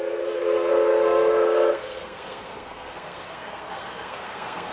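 Steam whistle of the C11 227 tank locomotive giving one blast of about two seconds, several notes sounding together. After it the train's running sound grows slowly as it approaches.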